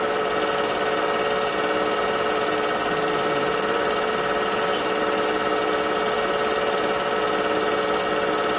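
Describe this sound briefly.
8mm film projector running: a steady motor hum and whir with a light mechanical clatter, unchanging throughout.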